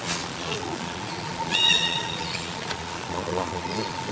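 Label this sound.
animal call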